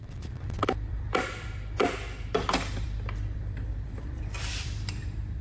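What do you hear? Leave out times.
Irregular sharp knocks and clicks as a hammer handle is tapped down on a connecting rod to drive a piston out through the cylinder bore of a 1275cc A-Series engine block, about half a dozen strikes, with a low steady hum underneath.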